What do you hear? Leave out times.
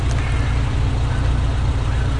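Steady, unbroken rumble of city traffic mixed with low wind noise on the microphone.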